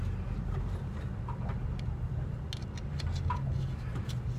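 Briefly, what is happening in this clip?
Scattered light clicks and taps of a clip-on wide-angle/macro phone lens being handled, its lens pieces turned and separated, over a steady low hum.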